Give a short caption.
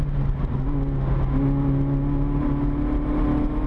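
Peugeot 106's four-cylinder engine heard from inside the cabin, revving up and dropping back several times as it is driven hard on track, over steady road noise.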